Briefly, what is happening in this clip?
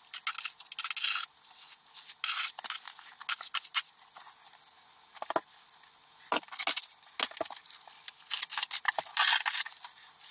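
Trowel and gloved hands working wet lime render onto a wall: a quick, irregular run of short scrapes and rubs.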